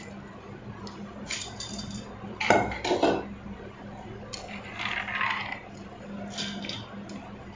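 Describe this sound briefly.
Soaked rice and urad dal being tipped from steel bowls into a stainless-steel mixer-grinder jar: a scattered series of short clinks and scrapes of steel on steel, with wet grains sliding in.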